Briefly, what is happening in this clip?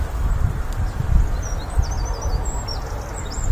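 Wind buffeting the microphone with a low rumble.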